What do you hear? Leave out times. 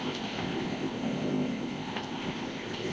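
ZDM-3 narrow-gauge diesel locomotive passing at speed.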